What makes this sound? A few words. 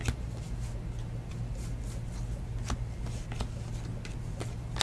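trading cards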